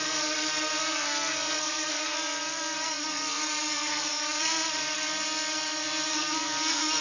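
Mini tricopter's three brushless motors and propellers whirring steadily in a hover, a high multi-toned hum whose pitch wavers slightly, growing a little louder near the end.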